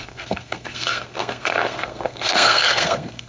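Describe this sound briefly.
Hands opening a cigarette pack.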